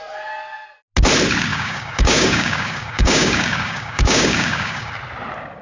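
The last chord of a live rock band rings out and fades during the first second. Then come four loud, booming hits, one a second, each dying away in a long echoing tail.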